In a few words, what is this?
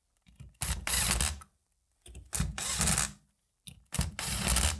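power driver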